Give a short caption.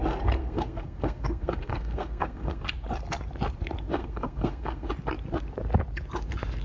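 Close-miked biting and chewing of whole shell-on prawns, with continual wet crunching and crackling of shell and flesh.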